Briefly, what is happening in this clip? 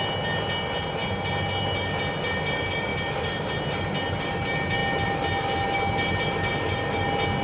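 Narrow-gauge diesel locomotive running steadily as it moves slowly past, its engine drone mixed with the rumble of the wheels on the rails.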